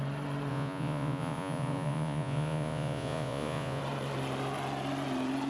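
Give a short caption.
Pro street semi truck's diesel engine held at full throttle under heavy load as it drags a weight sled, a steady loud drone with a thin high whistle above it.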